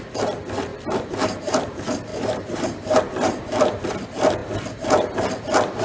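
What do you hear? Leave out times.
Model railway wagon's wheels scrubbed back and forth on a paper towel wetted with methylated spirits over the rail, cleaning the dirt off them.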